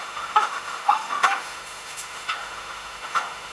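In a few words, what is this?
adhesive label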